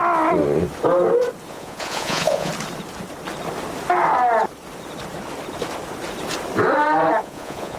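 Early hominids giving short apelike calls, about five of them, over the rushing noise of river water.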